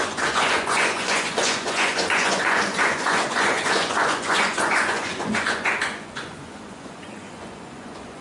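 A small audience applauding by hand, individual claps distinct. The clapping dies away about five and a half seconds in.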